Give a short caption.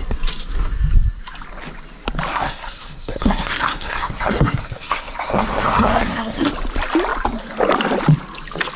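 A wooden canoe moving on a river: irregular water splashing and sloshing around the hull, with a few sharp knocks. A steady high insect drone runs underneath.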